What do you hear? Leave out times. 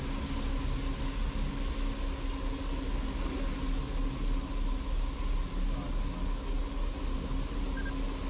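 Cruise boat's engines running steadily: a low rumble with a steady hum over a wash of noise.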